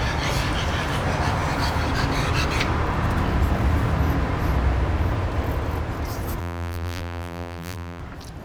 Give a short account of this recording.
dog in the gallery, Sony PCM D50